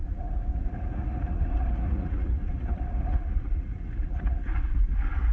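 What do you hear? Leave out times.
Mountain bike riding down a loose, rocky trail: constant wind buffeting on the microphone with the rumble and rattle of tyres and frame over stones, and sharp knocks as the bike hits rocks.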